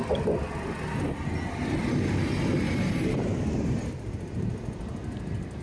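Wind rushing over the microphone and road rumble from a moving bicycle, a steady low noise that swells slightly in the middle and eases off near the end.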